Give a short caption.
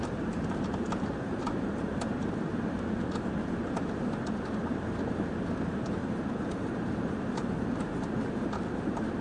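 Scattered small clicks and taps of fingers working a wire's ring terminal and nut onto a ground post.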